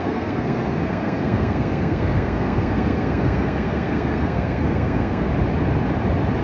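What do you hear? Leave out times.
Steady rush of ocean surf breaking on a sandy beach, an even wash of sound with no single wave crash standing out.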